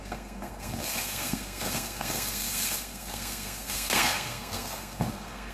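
Cardboard box flaps being bent open and rubbed, a scraping, rustling sound, with a sharp slap of cardboard about four seconds in and a smaller knock about a second later.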